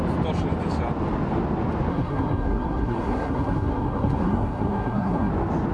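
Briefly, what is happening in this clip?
Infiniti Q50's turbocharged engine heard from inside the cabin, pulling under acceleration.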